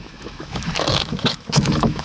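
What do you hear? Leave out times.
Close, irregular rustling, knocking and clattering of a kayak angler handling a landing net and gear around a landed salmon, with water sloshing against the kayak.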